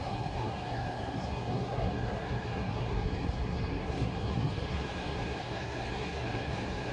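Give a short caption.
Steady engine drone with a wash of hiss, the kind made by a fire engine running its pump at the scene of a fire.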